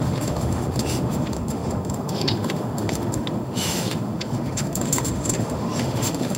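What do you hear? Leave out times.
Small dogs eating and licking food from a person's hand: faint, irregular chewing and lapping clicks.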